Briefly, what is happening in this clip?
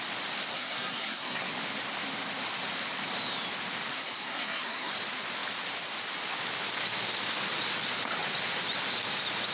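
Steady rushing of a nearby stream running the whole time.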